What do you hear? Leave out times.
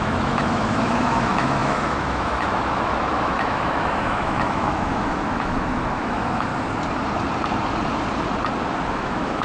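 City tram running along street track.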